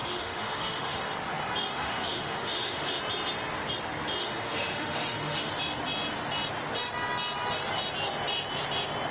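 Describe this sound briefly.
Steady din of city traffic and crowds.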